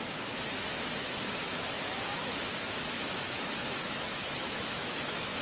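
Large waterfall: a steady, unbroken rush of falling water.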